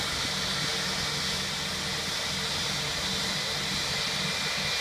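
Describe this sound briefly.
A jet airliner's turbofan engine running steadily during a ground engine run: a constant high whine over a low rumble.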